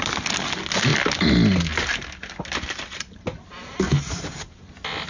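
Clear plastic bags crinkling and rustling as bagged plastic model parts are handled, with a few knocks of the parts against one another.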